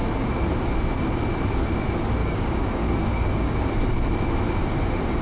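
Room tone: a steady hiss and low hum with a faint, thin high-pitched whine, and a couple of faint clicks about three and a half seconds in.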